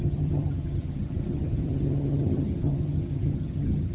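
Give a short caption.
A long roll of thunder from fork lightning.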